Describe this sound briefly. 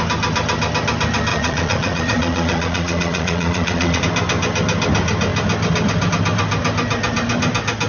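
Diesel engines of a Caterpillar bulldozer and excavators running steadily under work.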